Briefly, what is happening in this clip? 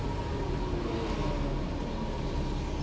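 Volvo B7 double-decker bus heard from the upper deck while driving: a steady low engine rumble with a transmission whine.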